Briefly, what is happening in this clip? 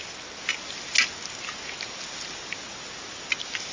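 A metal ladle clinking against a roasting pan while juices are scooped out.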